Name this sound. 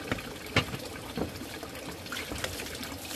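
rooster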